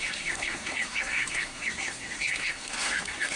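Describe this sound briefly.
A flock of young ducks peeping continuously, many short, high calls overlapping in rapid runs.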